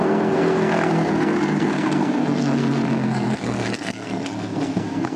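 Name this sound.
race car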